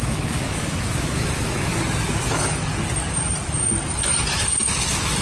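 Street traffic: motorbike and car engines running in a steady low rumble, with a few light clicks about halfway through and again near the end.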